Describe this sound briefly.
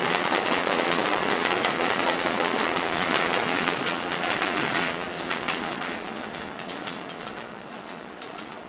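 New York City subway train of R160 cars pulling through the elevated station.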